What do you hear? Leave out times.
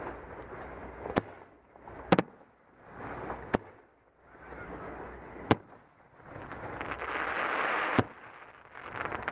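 Aerial fireworks display: shells bursting in sharp bangs, with longer rushing swells of noise in between.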